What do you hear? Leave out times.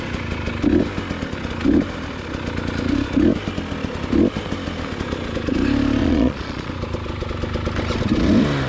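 Off-road motorcycle engine.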